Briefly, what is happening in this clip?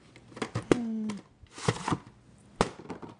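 Handling noise from a VHS tape being picked up and moved about on a wooden table: a string of sharp clicks and knocks with some rustling.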